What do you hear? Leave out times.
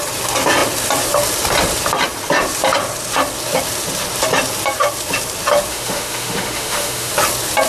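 Sliced mushrooms sizzling in a hot non-stick frying pan with onions and garlic.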